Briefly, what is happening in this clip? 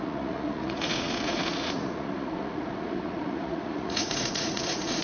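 A MIG welder arcing in three short bursts of hiss as nuts are welded onto seized bolt heads.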